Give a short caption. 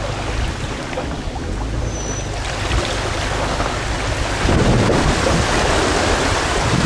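Water sloshing and splashing off a boat trailer as it is pulled up the launch ramp out of the water.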